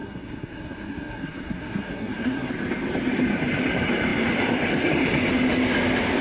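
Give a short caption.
Electric multiple unit in Koleje Dolnośląskie livery passing through a station: a rumble with a steady hum and a higher whine that grows louder as it approaches and is loudest as it runs past.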